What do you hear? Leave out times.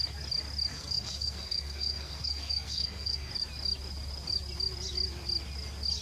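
An insect, cricket-like, chirping steadily: a high-pitched, rapidly and evenly pulsing trill, over a low background hum.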